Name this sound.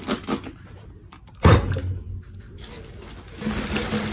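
plant leaves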